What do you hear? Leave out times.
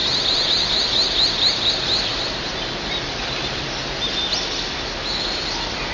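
Small birds chirping and trilling at dawn over steady city background noise.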